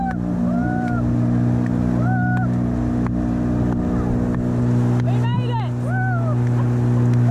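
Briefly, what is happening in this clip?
Outboard motor on an inflatable dinghy running steadily at speed, with people whooping excitedly over it several times.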